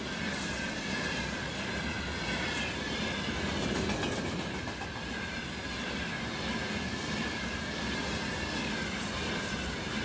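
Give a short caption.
Freight train behind a 2ES6 Sinara electric locomotive rolling past close by: steady rumble of wagon wheels clicking over rail joints, with a constant high-pitched whine from the wheels on the rails.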